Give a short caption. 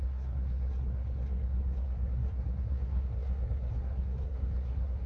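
Mobile crane's diesel engine running steadily under load during a lift, with a faint, regular ticking over the drone.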